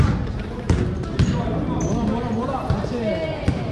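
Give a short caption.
A basketball bouncing on a gym floor in a game, with sharp, irregular thuds from dribbling and passes, under the voices of players and spectators in a large hall.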